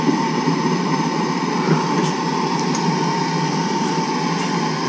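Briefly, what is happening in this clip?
Wet/dry shop vacuum running steadily with its hose fitted to an open copper water line, drawing the water out before the joint is soldered.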